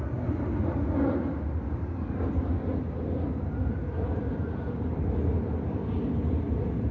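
Steady low rumble of background noise with no distinct events.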